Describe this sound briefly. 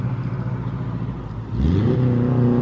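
A motor vehicle's engine running.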